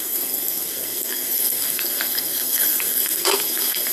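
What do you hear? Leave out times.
Breaded potato-and-vegetable cutlets deep-frying in oil in a metal kadai over a low flame.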